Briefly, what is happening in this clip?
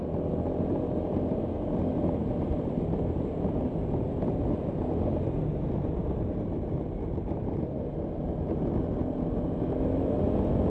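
Honda PCX 125 scooter's single-cylinder engine running under way, with road noise from riding.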